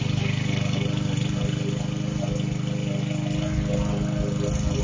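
Walk-behind gasoline lawn mower engine running steadily, faint, with a few low rumbles near the end.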